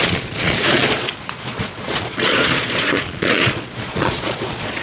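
Lightweight tarp fabric rustling and crinkling as it is folded and rolled up, in several short bursts.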